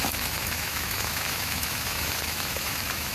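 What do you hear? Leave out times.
Steady light rain falling, a continuous even patter.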